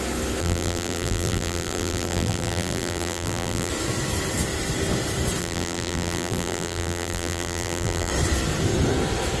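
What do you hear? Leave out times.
Electric pressure washer running steadily, its motor and pump humming under the hiss of the high-pressure jet striking wet wooden deck boards.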